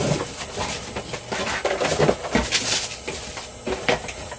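Rustling, clicking and knocking of equipment being handled, with a sharp knock near the end.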